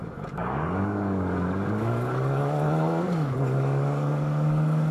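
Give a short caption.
Yamaha YZF-R6 (RJ11) 600 cc inline-four with an SC-Project exhaust, heard from the saddle while riding. The engine note falls and dips several times early on as the bike slows and changes down.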